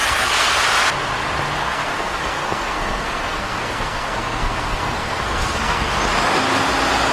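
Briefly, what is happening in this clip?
Cars and trucks driving through a flooded street, their engines running under the steady hiss of tyres ploughing through deep water and throwing up spray.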